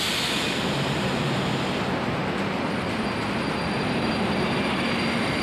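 Metro train running at the platform: a loud, steady rush of rail and running noise, with a thin high whine joining about one and a half seconds in.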